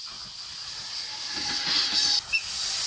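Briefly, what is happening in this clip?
Freight train hauled by a red ED76 electric locomotive approaching on the line, its rumble and hiss growing louder.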